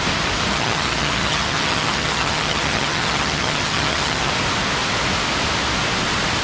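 River waterfall rushing, a steady, powerful noise of falling water.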